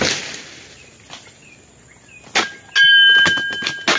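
Long-handled steel palm chisel (dodos) striking oil palm frond bases to cut them off: a few hard chops, the loudest about three seconds in leaving a metallic ring for about a second, with quick clicks and another chop near the end.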